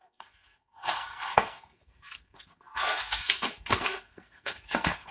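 Pages of a paper picture book being turned and handled, in three bursts of paper rustling.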